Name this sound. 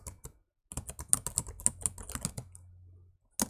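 keyboard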